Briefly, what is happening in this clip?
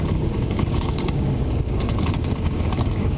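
Engine and drivetrain noise inside the cab of a Steyr-Puch Pinzgauer driving hard on a dirt track, with knocks and rattles over the bumps.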